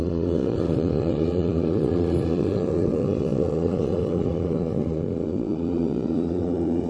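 Propane burner of a small backyard metal-melting furnace lighting with a sudden pop just after the start, then running as a loud, steady rush of flame.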